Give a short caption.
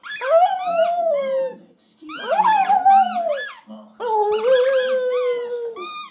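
A rubber squeaky ball squeaked in bursts, with a Shih Tzu howling along in long wavering cries that mimic the squeaks.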